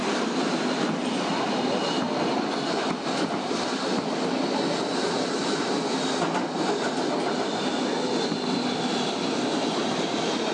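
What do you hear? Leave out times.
Kawasaki R-143 subway car running on the rails: a steady rumble of wheels on track under the high whine of its Bombardier MITRAC 1508C traction motors.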